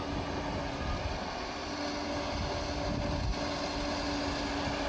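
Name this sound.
bulldozer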